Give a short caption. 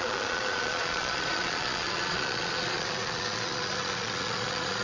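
Neato Botvac D7 robot vacuum running across a hardwood floor: a steady hum of its suction fan and brush motor with a hiss of airflow.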